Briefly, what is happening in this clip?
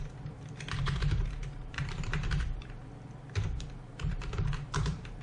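Typing on a computer keyboard.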